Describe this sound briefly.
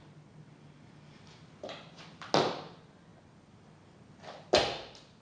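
Thuds of hands and feet hitting a hard floor during burpees with tuck jumps: about five loud landings at irregular intervals, with softer knocks between them.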